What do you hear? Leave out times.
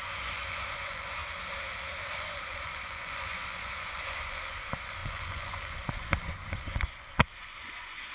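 Wind rushing over an action camera's microphone and water hissing past as a kitesurfer rides a hydrofoil board.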